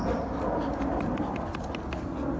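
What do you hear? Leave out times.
Outdoor ambience: a steady low rumble.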